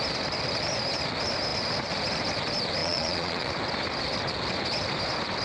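A car driving steadily, with constant road and engine noise, and a high insect chorus from the roadside running over it.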